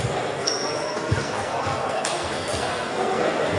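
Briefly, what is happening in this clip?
Table tennis balls clicking off bats and tables, in quick irregular strings of short, high clicks from several tables. Voices murmur and echo in a large hall behind them.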